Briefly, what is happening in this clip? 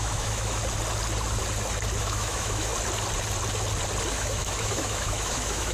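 Shallow river water rushing over rocks close by, a steady noise with a deep low rumble underneath.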